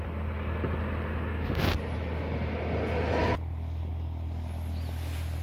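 Car engine idling with a steady low hum, heard from inside the cabin. A single sharp knock about two seconds in, and a background hiss that cuts off suddenly about three and a half seconds in.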